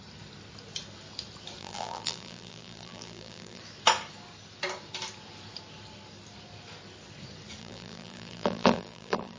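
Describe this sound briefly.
Batter-dipped, cheese-stuffed dates (sweet gulgulay) frying in medium-hot oil with a steady sizzle.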